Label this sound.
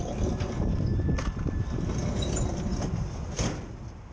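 truck bed drawer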